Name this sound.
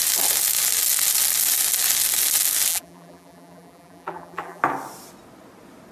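frying food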